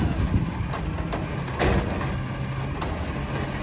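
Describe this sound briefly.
Peterbilt 320 automated side-loading garbage truck working its hydraulic lift arm: the engine and hydraulics rise and fall in pitch in four swells as carts are lifted and emptied, with sharp knocks of carts banging against the arm and hopper.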